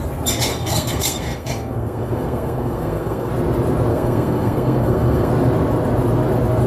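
A few sharp metal clinks of tools against the steel forge, then a forge blower driving air into the charcoal fire, a steady rushing whir that builds and holds.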